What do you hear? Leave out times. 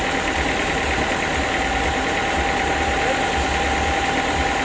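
Band sawmill machinery running steadily.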